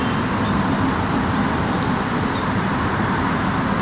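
Steady outdoor background noise: a constant low rush with a few faint, short high ticks and chirps.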